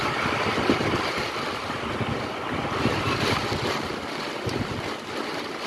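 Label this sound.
wind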